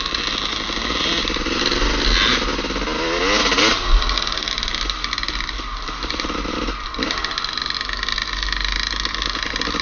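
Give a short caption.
Two-stroke dirt bike engine revving hard, its pitch climbing and dropping again and again through the gears, with wind buffeting the helmet-mounted microphone and knocks from the bumpy track.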